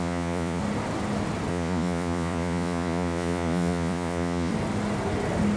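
Steady rushing background noise of machinery or road traffic, with a low hum that keeps cutting in and out.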